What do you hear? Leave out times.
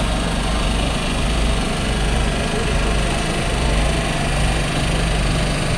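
Heavy-haul transport's diesel engine running steadily under load as the multi-axle modular trailer rolls slowly past, a constant low rumble and hum.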